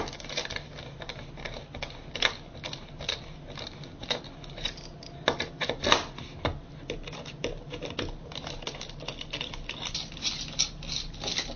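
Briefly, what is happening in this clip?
Small screws being driven into a sensor housing with a precision screwdriver: an irregular run of light clicks and ticks of the metal tip and screws against the case.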